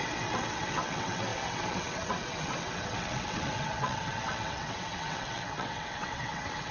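LMS Ivatt Class 2MT 2-6-2 tank steam locomotive moving slowly, its steam hissing steadily, with a few light clanks from the wheels and motion. It grows slightly quieter as it draws away.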